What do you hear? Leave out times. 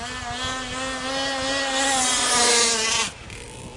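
Gas-powered RC catamaran's small RCMK two-stroke engine: a few short bursts.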